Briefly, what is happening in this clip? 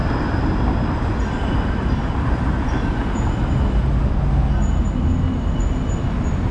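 Downtown street traffic.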